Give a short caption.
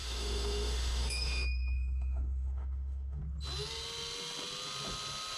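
A cordless drill running in two long runs, each spinning up as it starts and cutting off suddenly, with a few sharp clicks before the first run.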